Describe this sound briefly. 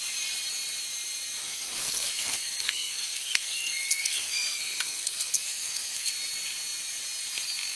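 Masking tape being peeled back by hand from a freshly painted truck roof: faint, irregular crackles and ticks.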